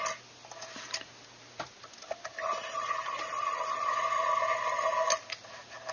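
Water being squirted from a syringe into the brass boiler of a small model steam engine: a steady hiss lasting about two and a half seconds, starting about three seconds in and ending with a click, with a few light clicks of handling before it and a quick run of clicks near the end.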